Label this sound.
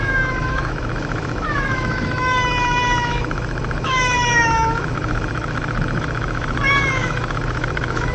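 cat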